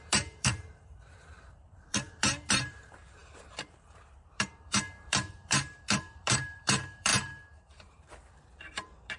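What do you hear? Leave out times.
Hand hammer striking the fork's steel tines over a socket used as a mandrel in a bench vise.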